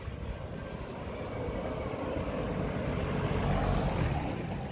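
A road vehicle passing by on the street, its engine and tyre noise growing louder to a peak about four seconds in, then fading.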